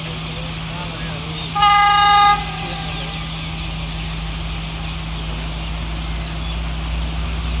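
Diesel passenger train sounding one short horn blast about two seconds in as it approaches. Its low rumble runs steadily underneath and grows louder near the end as the train draws closer.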